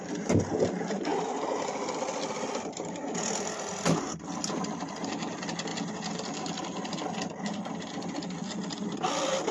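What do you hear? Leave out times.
SUPRA VCS-4093 robot vacuum cleaner running, its motor humming steadily, with several sharp knocks spread through the run.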